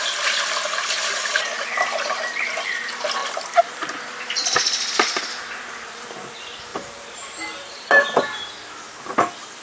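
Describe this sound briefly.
Handling sounds: a few scattered sharp clicks and knocks.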